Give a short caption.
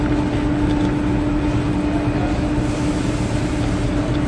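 Steady mechanical hum over a low rumble.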